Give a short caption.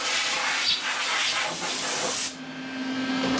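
CNC milling machine running with a steady whine while a tapered end mill slowly cuts tapered holes in an index plate, with faint regular ticks.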